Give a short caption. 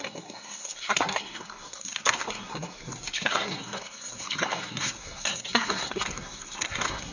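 Canoe moving on a lake in hard rain, with irregular splashes and drips from the paddling and rain falling on the water.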